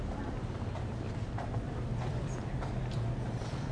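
Footsteps of people walking on a concrete sidewalk over a steady low hum of city street noise.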